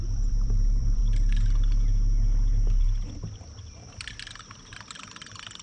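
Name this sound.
rumble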